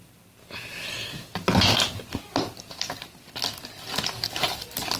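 Handling of a plastic Tide laundry-detergent bottle: faint rushing noise, then a sharp knock about two seconds in, followed by a string of crinkly, crackling clicks as the plastic is gripped and moved.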